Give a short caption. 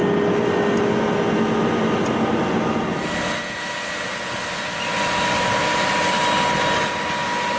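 Case IH Steiger 420's diesel engine running under load as it pulls a 16-row corn planter, heard first as a steady drone inside the cab.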